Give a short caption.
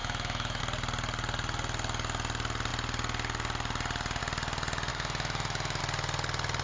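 Engine of a wooden river boat running steadily as the boat motors off from the landing, its pitch shifting slightly now and then.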